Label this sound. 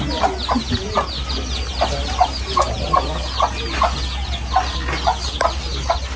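chicken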